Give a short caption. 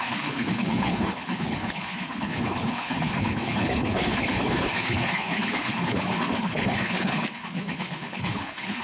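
Express passenger train running at speed, heard from an open coach door: a steady rumble and rattle of the coach, with the clickety-clack of the wheels over rail joints.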